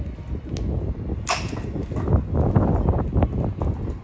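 Handling noise from hands working at the rear of a motorcycle: a click about a second in, a sharp rasp half a second later, then a run of irregular knocks and rustling.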